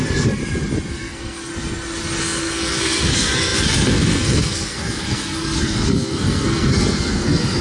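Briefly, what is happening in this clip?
Twin-engine business jet's turbofan engines running as it rolls along the runway.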